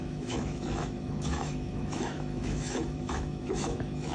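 Silicone spatula stirring and scraping dry-roasting semolina with coconut and dry fruits around a nonstick pan. It makes faint, soft strokes, about two a second.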